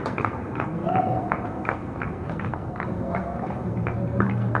Reuterstrasse: Balcony Recordings of Public Actions - Public Clapping Day 04
Same procedure as every day.
Deutschland, 24 March 2020, 19:00